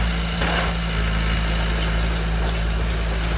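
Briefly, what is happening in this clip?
Heavy earthmoving machinery's diesel engine running steadily, its pitch and level rising a little now and then, with a few knocks and clanks.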